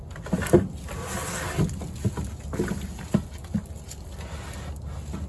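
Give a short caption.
Dry pine needles rustling as they are pulled by hand off old weathered wooden deck boards, with a handful of sharp wooden knocks as loose boards are handled.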